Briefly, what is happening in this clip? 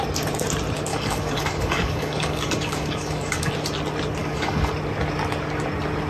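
Mastiff puppies licking and chewing at raw chicken scraps, making wet smacking sounds and scattered small clicks.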